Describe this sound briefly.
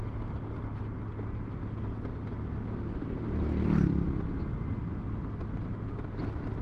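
Motorcycle riding at a steady cruising speed, a steady engine drone mixed with road and wind noise.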